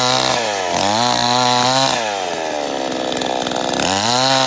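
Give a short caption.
Salem Master gas chainsaw, a two-stroke engine, revving up and down in several short bursts.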